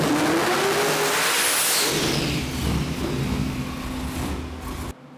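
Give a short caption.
Hennessey Venom F5 'Fury' twin-turbo V8 revving under load on an engine dyno.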